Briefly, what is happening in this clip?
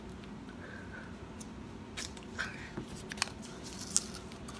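Plastic vegetable oil bottle being handled and its cap worked open: scattered small clicks and crinkles of plastic.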